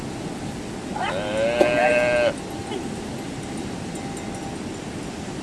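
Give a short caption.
A calf bleating in short, wavering calls, about six in all, in two bunches with a long gap between them.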